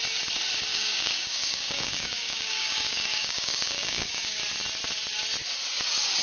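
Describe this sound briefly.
Angle grinder grinding seams into a square steel bar, a faint steady high whine and hiss.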